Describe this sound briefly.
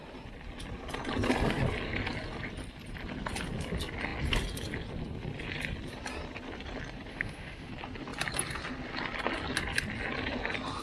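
Mountain bike rolling fast downhill on a dirt trail: tyre noise over dirt and dry leaves under a constant low rumble, broken by frequent sharp clicks and rattles as the bike hits roots and rocks.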